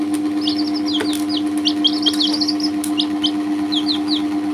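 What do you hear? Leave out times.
Domestic chicken chicks peeping: runs of short, high, falling peeps, coming in bursts through the whole stretch, over a steady low hum.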